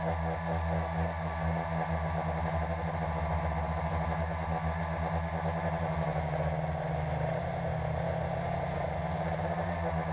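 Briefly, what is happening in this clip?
Quadcopter drone's electric motors and propellers whirring loudly, heard close up from the drone's own camera.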